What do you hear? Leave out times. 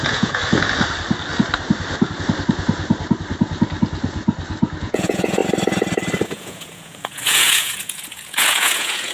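Two-stroke chainsaw idling with an uneven, pulsing putter.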